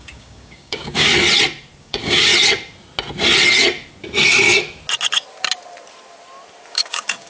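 Hand file rasping across the end of a small metal stamp held in a vise: four long strokes, then a few light clicks of metal on metal. The file is cutting shoulders into the stamp's end.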